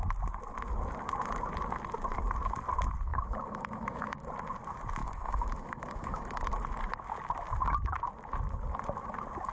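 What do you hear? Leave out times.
Muffled underwater noise picked up by a camera submerged in the sea: irregular low rumbles of moving water over a steady hum.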